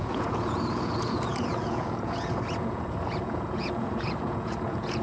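Fly line sliding and squeaking against the rod guides and the angler's fingers. It starts with a few drawn-out squeaky glides, then from about halfway through comes a run of short, quick strips, about two to three a second. A steady low hiss of wind and water runs under it.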